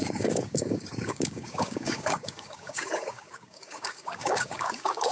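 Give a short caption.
Wind buffeting the microphone, with small waves lapping at the lakeshore, in uneven gusts.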